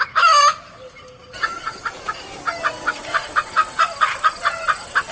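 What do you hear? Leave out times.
Chickens.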